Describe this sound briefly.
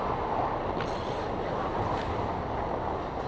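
Ice hockey skate blades scraping and carving on the ice, with several sharp clacks of sticks and puck.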